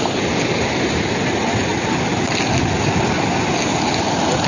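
Steady rushing of a fast, turbulent river. A single sharp click about halfway through.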